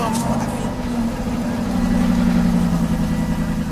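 Car engine started with the dashboard push-button, then idling steadily, the idle settling slightly lower about a second in after the start-up flare.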